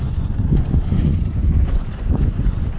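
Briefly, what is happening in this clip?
Mountain bike descending a dry dirt downhill trail, recorded on the bike rider's GoPro: a constant rumble of tyres and suspension over the bumpy ground with rapid, irregular knocks and rattles of the bike, and wind buffeting the microphone.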